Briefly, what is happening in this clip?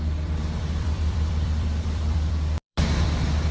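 Steady, loud drone of a light propeller plane's engine heard from inside the cabin. It comes as several back-to-back clips, each cut off abruptly with a brief silence between them.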